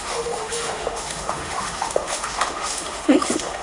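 A horse lapping water from a plastic bucket with its tongue, the way a dog drinks: an uneven run of small wet slurps and drips.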